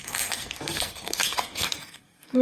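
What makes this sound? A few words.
plastic wrapper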